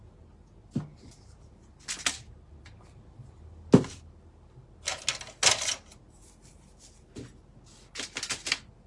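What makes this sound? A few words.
aluminium foil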